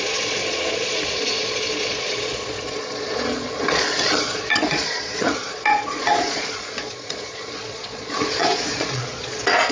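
Metal ladle stirring and scraping keema, peas and potatoes as they fry and sizzle in an aluminium pressure cooker, with several sharp scrapes and clinks of the ladle against the pot, most of them in the middle and near two-thirds of the way through.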